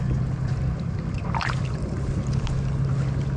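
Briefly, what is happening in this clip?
Steady low drone of a distant motorboat engine on the lake, with water sloshing at the shoreline.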